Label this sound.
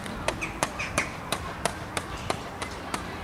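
starling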